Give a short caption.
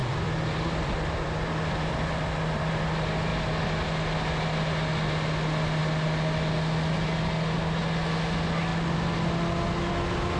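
Suzuki Hayabusa's inline-four engine running at steady cruising revs, heard from the rider's seat over a rushing haze of wind on the microphone.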